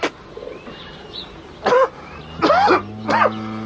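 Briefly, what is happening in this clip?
Birds chirping in the background, with scattered sharp knocks and clinks.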